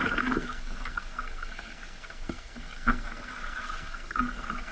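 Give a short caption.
Kayak being paddled on calm water: a double-bladed paddle dipping and pulling, water dripping off the raised blade, and water moving steadily along the plastic hull.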